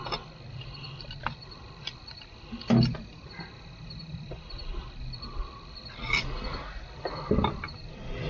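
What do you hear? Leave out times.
Irregular metal clinks, taps and knocks as a John Deere 410 backhoe's diesel injection pump is handled and worked at its mount on the engine, with a few sharper knocks now and then.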